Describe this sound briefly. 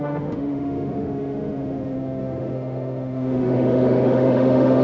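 BMW S1000RR's inline-four engine running steadily at cruising revs.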